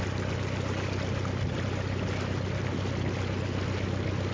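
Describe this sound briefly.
A boat's engine droning steadily at a low pitch, with water washing and splashing around the hull.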